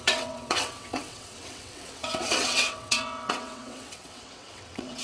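A metal ladle stirring and scraping through frying masala in a large metal pot, several strokes that strike the pot and leave it ringing, over the sizzle of hot oil.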